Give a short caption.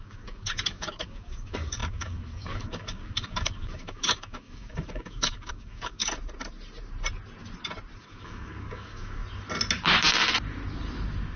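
Light metallic clicks and clinks of a steel wrench working the nut on a shock absorber's piston rod held in a bench vise.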